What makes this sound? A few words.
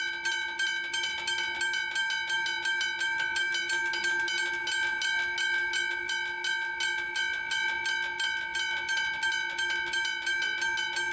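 crossing bell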